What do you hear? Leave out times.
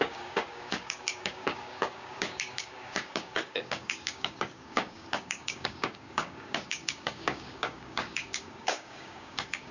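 Body percussion played as one continuous phrase: hand claps and finger snaps.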